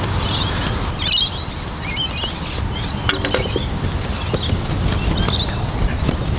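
Wind buffeting the microphone as a steady low rumble, with birds chirping and twittering over it several times and a few light clicks.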